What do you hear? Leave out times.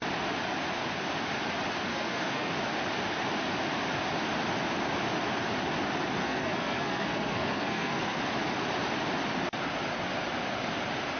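Steady, loud rushing noise of wind and surf on the microphone, even and without swells.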